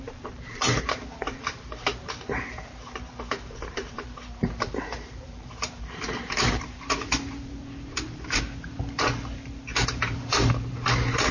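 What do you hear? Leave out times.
Irregular sharp metallic clicks of an Allen-bit socket on an extension working a bolt on a turbo discharge pipe.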